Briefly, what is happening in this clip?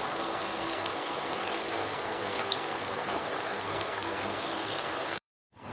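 Egg-and-crumb-coated fish fillets sizzling in hot oil in a pan, a steady crackle of many fine pops.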